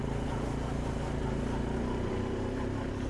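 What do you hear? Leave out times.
ATV engine running steadily as the quad drives along a dirt track at an even speed, with rushing air noise over it.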